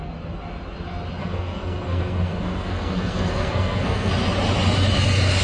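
JR Tokaido Line commuter electric train approaching and passing, its running noise and low hum growing steadily louder. A level-crossing warning bell dings about twice a second at first, then is lost under the train after a second or so.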